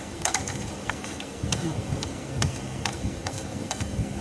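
Wooden chopsticks clicking and scraping against a stainless steel tray while picking up noodles: a scattered run of sharp, uneven taps.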